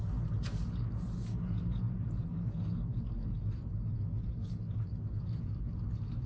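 Steady low rumble of a car running, engine and road noise heard from inside the cabin.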